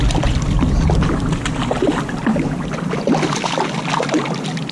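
Water splashing and sloshing as a hooked trout thrashes at the surface, with irregular sharp splashes that come thickest a little past halfway.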